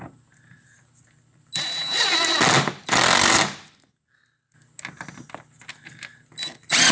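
DeWalt cordless impact driver run in three short bursts, driving a screw through a door-check cable's anchor plate, with light clicks of handling between the second and third bursts.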